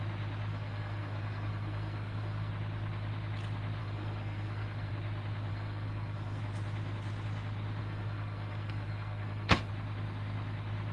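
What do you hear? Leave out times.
Rail motor 402's twin 6-71 diesel engines idling with a steady low hum.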